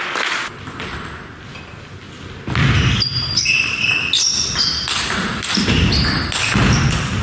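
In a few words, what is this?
table tennis ball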